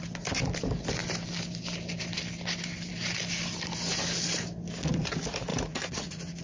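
A vinyl LP in its white paper inner sleeve being slid out of its cardboard album jacket by hand: rustling and crinkling of paper and card, with a louder stretch of rustling midway and a few sharp knocks from handling.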